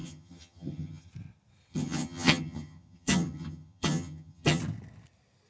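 Plastic window well cover being shifted and knocked against its window well: a series of about six loud thuds and rattles, a second or less apart.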